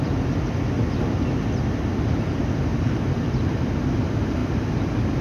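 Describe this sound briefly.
Passenger train running, heard from an open coach door: a steady rumble of wheels on the track with rushing air.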